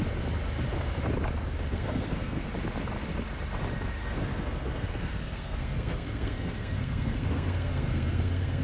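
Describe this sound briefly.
KTM 1190 Adventure's V-twin engine running at road speed, with wind noise on the microphone.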